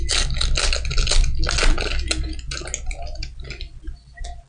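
Foil wrapper of a football trading-card pack being torn open and crinkled: a quick run of sharp crackles, loudest in the first two seconds, then fainter rustles.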